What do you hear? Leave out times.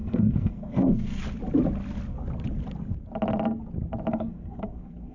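Wind and water noise on an open fishing boat.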